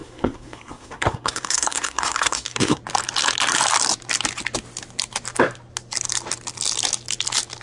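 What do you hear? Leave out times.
Plastic wrap being torn off and crinkled as a sealed Upper Deck Black Diamond hockey card box is opened, with scattered clicks and taps of cardboard being handled.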